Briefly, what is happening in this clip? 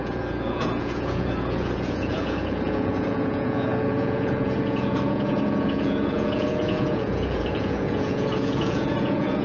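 Mercedes-Benz O 530 Citaro bus's OM 906 hLA inline-six turbodiesel pulling away under load, heard inside the passenger cabin, its pitch rising.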